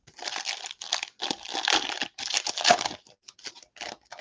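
Foil wrapper of a 2020 Donruss football trading card pack crinkling and tearing as it is ripped open by hand. A dense run of crackles fades into a few sparse ones near the end.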